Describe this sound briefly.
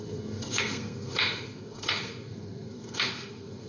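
Kitchen knife chopping vegetables.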